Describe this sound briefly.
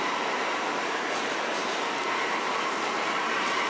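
Pullman-Standard R46 subway train pulling out of an underground station past the platform, its steel wheels running on the rails with a steady din.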